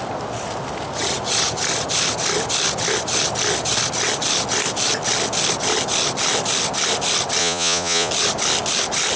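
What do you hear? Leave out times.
Pine bow drill being worked: rapid, even back-and-forth strokes of the bow.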